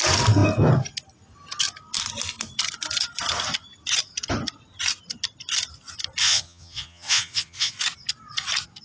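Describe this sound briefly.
A snap-off utility knife cutting and shaving a green mango stem.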